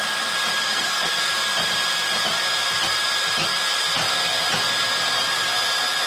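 Milwaukee M18 Fuel Deepcut cordless bandsaw running at its top speed setting of 5, its 8/10-tooth thick-metal blade cutting through 2-inch 6061 aluminum: a steady motor and blade whine, with a few sharp ticks a little past halfway. The blade speed is slower than ideal for aluminum, but the saw cuts it without trouble.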